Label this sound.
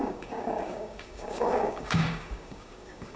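puppy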